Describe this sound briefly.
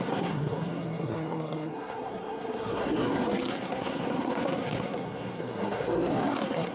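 Formula Renault 3.5 cars' 3.4-litre naturally aspirated V8 engines at racing speed: several cars braking and downshifting, the pitch falling in steps with sharp cracks from the exhausts.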